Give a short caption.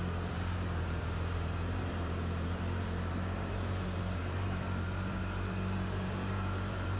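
Can-Am ATV engine running steadily under load as it drives through shallow floodwater, with water splashing and spraying around the wheels.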